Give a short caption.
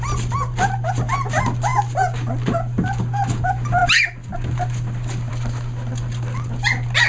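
Three-week-old Australian Shepherd puppies whining and squealing in bursts.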